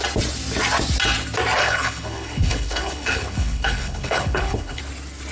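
A spoon stirring minced meat and onions frying in oil in a stainless steel pot, scraping against the pot in irregular strokes over a steady sizzle.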